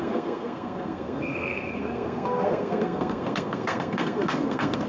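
Spectators at a rugby match clapping in a steady rhythm, about four claps a second, starting about three and a half seconds in, over crowd voices. A short whistle blast sounds about one and a half seconds in.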